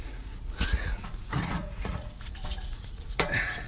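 Light handling noise: a few soft knocks and rustles as a car radiator is picked up and moved, over a low steady hum.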